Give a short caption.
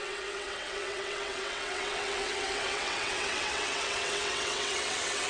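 Trailer sound-design riser.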